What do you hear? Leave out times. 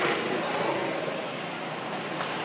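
Steady outdoor background noise, swelling and fading a few times, like passing traffic, with faint voices in it.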